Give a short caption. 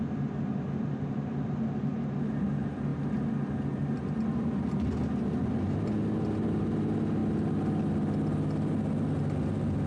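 MCI D4500CL coach with a Cummins ISM diesel engine running at highway speed, heard from inside the cabin over steady road and tyre noise.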